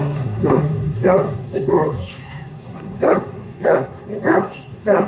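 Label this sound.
dog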